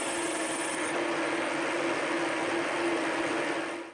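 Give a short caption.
Vertical milling machine running.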